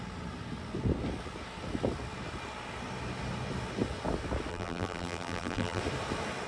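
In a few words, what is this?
engine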